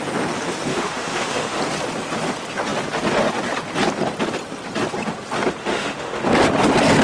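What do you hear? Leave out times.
G3 aluminum boat hull breaking through thin lake ice: continuous crackling and crunching of ice sheets shattering against the metal hull, with splashing water.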